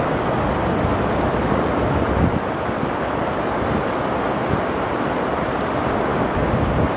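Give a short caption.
Rushing water of a rocky mountain stream, a steady full rush of water over stones.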